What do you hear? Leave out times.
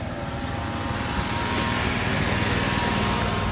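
A John Deere Gator utility vehicle drives past with its small engine running.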